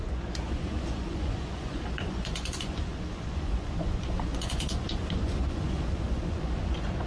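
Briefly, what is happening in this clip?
Scattered light clicks and taps of metal parts as clutch springs, the pressure plate and a socket tool are handled and fitted on a pit bike's clutch, some in quick little clusters.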